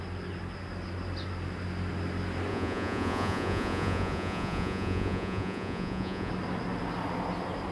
Birdsong, Traffic Sound
Zoom H2n MS +XY